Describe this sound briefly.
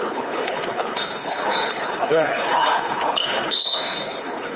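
Basketball game on a hardwood gym floor: a ball bouncing, and several short, high sneaker squeaks.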